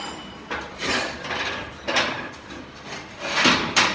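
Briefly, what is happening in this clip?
Steel parts clunking and scraping on a cluttered workbench as a spare splitting head for a log splitter is dug out and picked up. There are several short scrapes.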